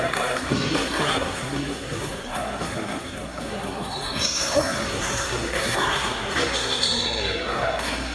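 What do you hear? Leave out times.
Table tennis balls pinging off paddles and tabletops in rallies, short sharp hits coming irregularly throughout.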